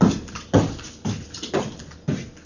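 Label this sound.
cat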